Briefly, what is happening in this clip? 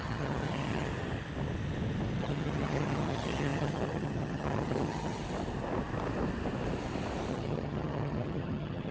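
Wind buffeting the microphone, with the tyre noise of several vehicles on the bridge swelling and fading as they pass.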